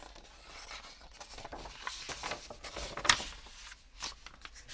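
Paper pages of a paperback picture book being turned and pressed flat by hand: rustling and scraping, with one louder sharp page flap about three seconds in.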